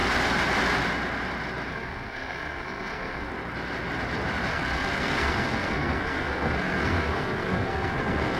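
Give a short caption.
Southern Pacific AC-11 cab-forward steam locomotive passing close while working its freight train uphill. A loud, steady rush of exhaust steam and rolling wheels.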